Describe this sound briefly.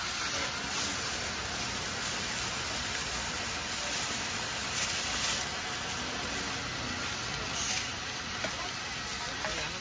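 Steady street noise with a low engine-like hum, under faint sizzling of skewers on a flat-top griddle.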